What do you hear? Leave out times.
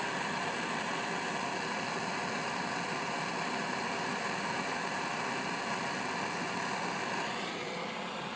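Handheld gas torch running at full flame with a loud, steady hiss as it heats a silver nugget to melting.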